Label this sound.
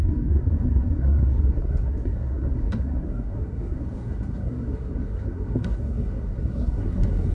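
car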